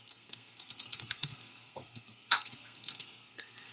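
Keystrokes on a computer keyboard: a quick run of key presses in the first second and a half, then a few scattered ones. This is a typo being corrected and a line of code being finished and entered.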